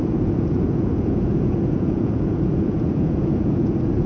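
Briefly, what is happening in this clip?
Steady cabin noise of a Boeing 737-700 in flight, heard from a window seat over the wing: the CFM56-7B engines and the rush of air past the fuselage, a low, even rumble with a constant hum, unchanging throughout.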